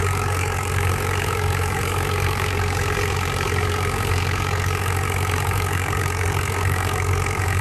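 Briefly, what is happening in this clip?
Tractor engine running steadily at low, even speed.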